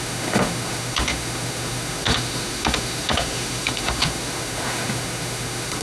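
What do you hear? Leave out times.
Computer keyboard being typed on.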